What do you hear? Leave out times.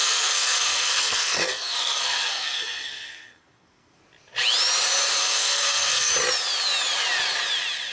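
Power drill with a 3/16-inch bit drilling holes one after another through the bottom of a metal food can.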